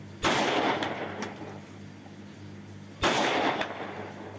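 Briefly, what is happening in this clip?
A pistol fired into the air.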